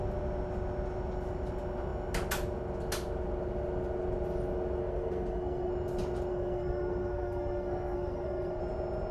ICE route Frankfurt to Limburg - train drone
ICE train from Frankfurt airport to Limburg, precise location is unknown, +/- 5 km about... drone in train
(Sony PCM D50)